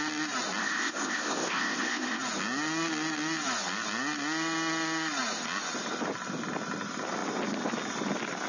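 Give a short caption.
The 49cc two-stroke pocket-bike engine of a homemade 1/5-scale RC buggy runs steadily.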